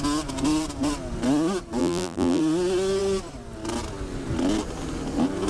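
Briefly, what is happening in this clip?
Dirt bike engine under way, revving up and easing off over and over, with wind buffeting the microphone.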